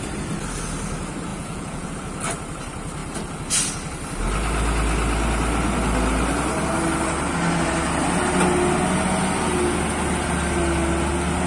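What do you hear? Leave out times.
Heavy diesel truck.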